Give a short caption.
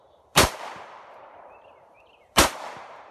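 Eleven single shots from a semi-automatic handgun.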